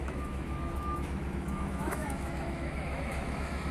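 Heavy diesel machinery engine running steadily, a low rumble with a rapid even pulse. Brief thin high tones and a short knock sound over it.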